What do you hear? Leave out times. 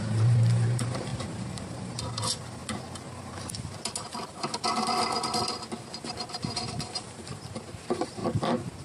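Small steel hardware being handled and fitted together: a ball bearing, nuts and washers clinking on a threaded rod.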